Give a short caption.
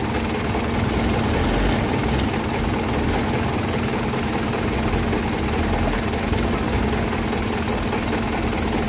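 Diesel engine of an orange Mitsubishi Fuso 6x4 truck (220PS, turbo-intercooled) running steadily at idle, with no revving.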